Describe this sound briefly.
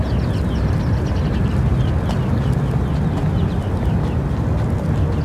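Footsteps on a concrete sidewalk over a low steady rumble.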